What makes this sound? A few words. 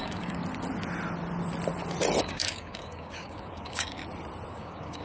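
spod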